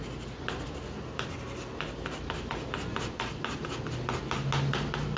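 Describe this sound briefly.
A pencil scratching on paper in short strokes as stripes and patches are coloured in, each stroke landing with a small tick.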